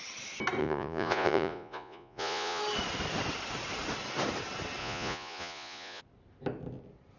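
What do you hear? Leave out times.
Benchtop drill press running with a steady motor hum while its bit drills holes in a flat steel bar.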